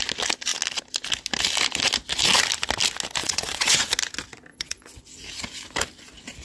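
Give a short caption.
Foil wrapper of a Pokémon trading card booster pack being torn open and crinkled.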